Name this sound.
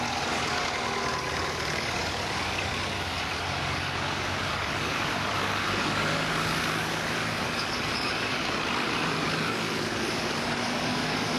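tractor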